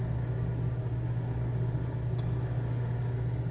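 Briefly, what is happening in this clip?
Steady low hum of room background noise.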